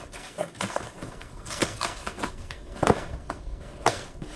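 A cardboard shipping box being opened and boxed Lego sets handled inside it: irregular rustles, scrapes and sharp knocks of cardboard, busiest in the second half.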